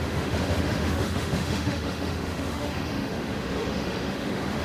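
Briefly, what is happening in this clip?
A train's cars rolling steadily past, their wheels clicking over the rail joints.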